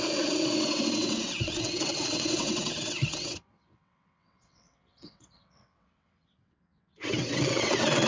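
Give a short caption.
Cordless drill with a stepped bit boring a 14 mm hole through a van's steel roof: a brief blip of the motor.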